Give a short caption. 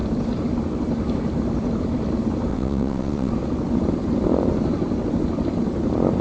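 A steady, low motor drone with a constant hum, even in level throughout.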